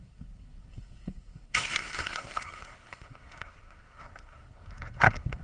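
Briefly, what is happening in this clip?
Freezing seawater thick with slush and broken ice washing over a partly submerged camera housing: a steady low rumble with irregular surges of sloshing and scraping, loudest in a few bursts early on and quieter later.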